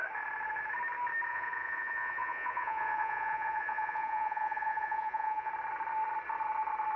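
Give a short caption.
Icom IC-R8500 communications receiver in upper sideband on the 3 MHz shortwave band, putting out steady static hiss.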